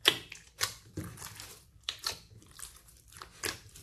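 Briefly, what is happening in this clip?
Clear slime mixed with beads and glitter being squeezed, pressed and stretched by hand in a glass dish, making wet sticky clicks and pops in dense irregular runs.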